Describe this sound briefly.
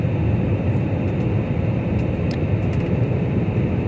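Steady cabin noise of an airliner in flight, heard from a window seat over the wing.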